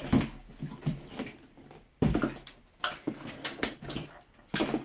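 Handling noises as a car radio head unit with its wiring harness is lifted and set on its cardboard box: several knocks and scrapes, the sharpest right at the start, a little over two seconds in and near the end.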